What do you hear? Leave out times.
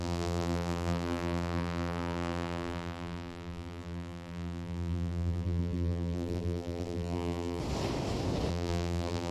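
Ocean surf: waves breaking and washing up the beach.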